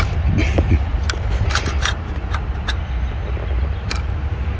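Light metallic clicks and rattles of a Ruger SFAR .308 rifle being handled and tilted after a shot, with the bolt not having picked up the next round: a failure to feed on gas setting two. A dozen or so short clicks fall in the first three seconds and one more about four seconds in, over a steady low wind rumble.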